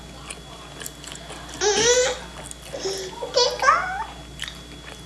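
A toddler babbling in two high-pitched bursts, the louder one about one and a half seconds in and a longer, wavering one about a second later.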